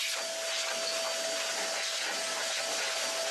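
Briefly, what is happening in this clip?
Sin Shine electric air duster blowing, a loud rush of air over a steady motor whine.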